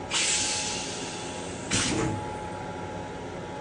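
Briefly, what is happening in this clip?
An M7 railcar toilet flushing, with several short hissing spurts of rinse water. A steady hum from the railcar runs underneath.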